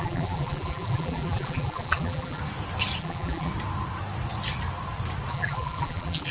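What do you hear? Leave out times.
Steady chorus of crickets: one continuous high-pitched trill that never breaks, over a steady low rumble, with a few faint ticks.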